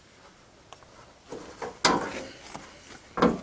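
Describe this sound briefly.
Side engine panel of a Mahindra 5555 tractor being worked loose and pulled off by hand: a series of sharp knocks and rattles.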